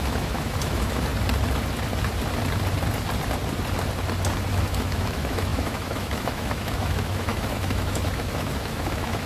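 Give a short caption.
Steady rain falling on a rooftop garden, an even hiss with scattered separate drop ticks, over a low steady rumble.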